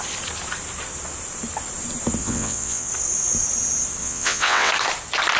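A steady high-pitched insect drone throughout; about four and a half seconds in, a group of people clap their hands twice, each clap a ragged burst of many hands, the two ritual claps (kashiwade) of Shinto prayer at a shrine.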